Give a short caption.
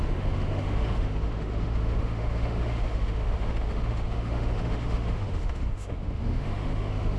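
BMW R1200GS boxer-twin motorcycle engine running at a steady road speed on a gravel track, with wind noise on the microphone.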